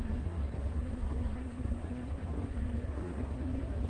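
Steady low machinery rumble with a constant hum over it, unchanging throughout.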